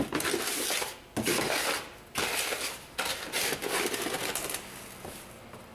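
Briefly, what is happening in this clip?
Lavender bath salts, a mix of Epsom salt and sea salt, being scooped from a plastic tub and poured into a large glass jar. Repeated short rushes of salt crystals pouring in, with clinks and knocks against the glass between them.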